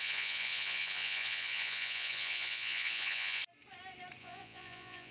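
Chicken wings frying in hot oil in an aluminium wok: a loud, steady sizzle. It cuts off abruptly about three and a half seconds in, leaving a much quieter sound with faint, voice-like tones.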